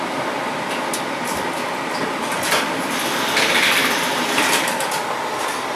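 Düsseldorf Stadtbahn light-rail car heard from inside, running slowly: a steady rumble and hum, with a sharp click about two and a half seconds in and a brief swell of hiss around four seconds.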